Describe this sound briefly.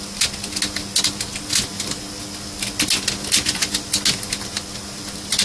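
Scattered small sharp clicks and ticks of hand wiring work: an automatic wire stripper snapping on wires and the wires and tools being handled, at irregular intervals over a faint steady hum.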